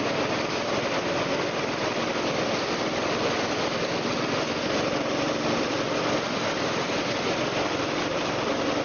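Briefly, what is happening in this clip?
Rental go-kart's small engine running steadily and loudly under the driver, with other karts driving close alongside.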